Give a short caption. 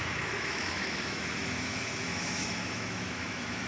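Diesel engines of heavily loaded sugarcane trucks driving past.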